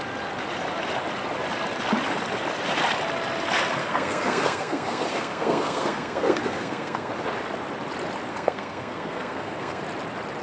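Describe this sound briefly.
Steady rushing of a fast-flowing river, with a couple of louder, choppier stretches.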